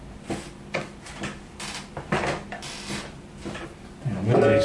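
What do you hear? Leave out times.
Handheld hair dryer drying a wet watercolour painting.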